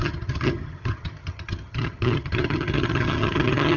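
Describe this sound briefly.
Nissan S13 Silvia's turbocharged engine with a loud exhaust.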